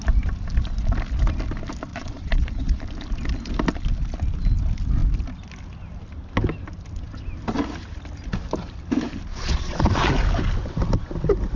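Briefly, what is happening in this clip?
Wind buffeting the microphone over river water sloshing and pouring, with scattered knocks and clicks.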